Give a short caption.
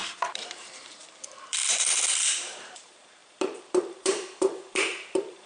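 A piston fitted with new rings being tapped down through a ring compressor into an aluminium engine block's cylinder with the handle of a mallet: a quick run of about eight sharp taps, each with a short metallic ring.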